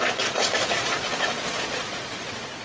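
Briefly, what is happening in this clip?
Shaving brush working lather onto a stubbled face: soft, scratchy brushing with faint crackles in uneven strokes.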